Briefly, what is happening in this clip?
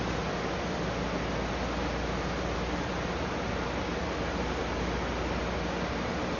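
Moyno progressive cavity pump and its electric drive motor running while recirculating water: a steady hum over an even rushing noise.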